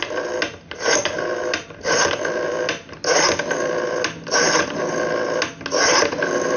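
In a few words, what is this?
rotary dial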